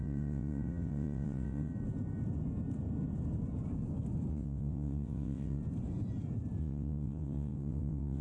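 Airbus A330-300 cabin noise during the takeoff roll: engines at takeoff thrust under a loud, steady deep rumble, with a high thin engine whine over it at the start and again near the end.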